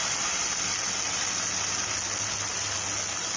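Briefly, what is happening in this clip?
Batter-coated susiyam balls deep-frying in hot oil in a non-stick pan with a steady sizzle.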